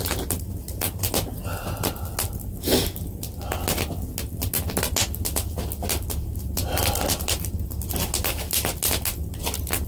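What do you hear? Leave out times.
Open wood fire crackling.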